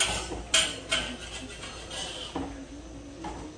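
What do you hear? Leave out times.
Metal spatula scraping and knocking against a wok, about seven strokes, as a heap of cassava leaves is stirred and turned in hot water, with wet swishing between.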